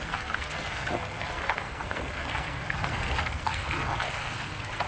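Shallow stream running and babbling over stones, with water sloshing and splashing as a plastic bag is dipped in and emptied into it.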